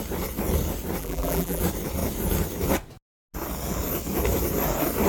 Sound effects > Objects / House appliances
Pencil scribble long
Pencil scribbles/draws/writes/strokes for a long amount of time.